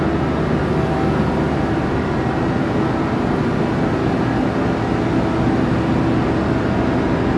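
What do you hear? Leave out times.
Steady industrial machinery hum with several constant pitched tones, unchanging throughout.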